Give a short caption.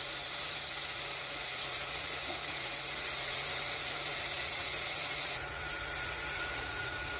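Steak and hot dogs sizzling steadily on the grill plate of a Power XL smokeless electric indoor grill, over the even hum of the grill's smoke-extractor fan.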